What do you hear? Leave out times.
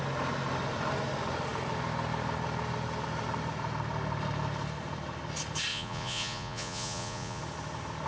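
Heavy diesel engines of a dump truck and road machinery running, their pitch rising and falling as they rev.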